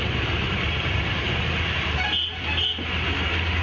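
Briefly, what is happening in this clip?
City bus engine running as it drives through busy street traffic, heard from inside the bus.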